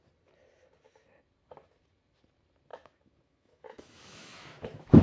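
Heavy hex dumbbells knocking lightly twice during an incline press, then a loud thud about four and a half seconds in as they are dropped onto the rubber floor mat.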